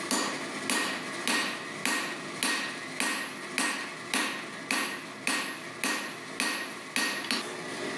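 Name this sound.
hammer on anvil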